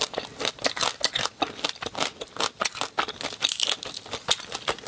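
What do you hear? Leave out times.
Close-miked eating sounds of small shellfish in chili oil: shells cracking and being pulled apart by hand, with wet crunching and chewing, in dense irregular crackles and clicks.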